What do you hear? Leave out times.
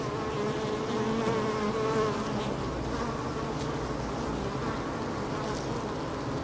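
Honeybees buzzing at a hive entrance: a steady hum of many wings.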